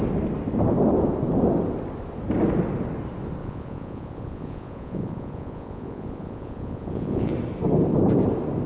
wind in the other dome
wind through a decaying geodesic dome, teufelsberg, berlin